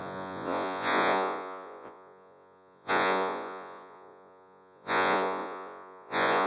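Heckler & Koch USP pistol in .40 S&W firing four single shots, roughly one to two seconds apart, each shot's report echoing and dying away in the enclosed indoor range lane.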